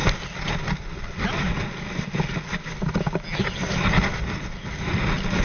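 Wind buffeting the camera's microphone, an uneven low rumble that rises and falls in gusts.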